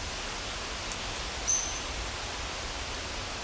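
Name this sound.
animal call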